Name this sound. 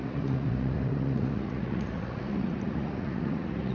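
vehicle engine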